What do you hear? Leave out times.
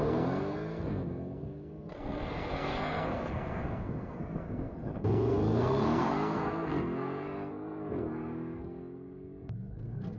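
Audi S8's 4.0 TFSI twin-turbo V8 accelerating hard from a launch, revs climbing and dropping back at each upshift.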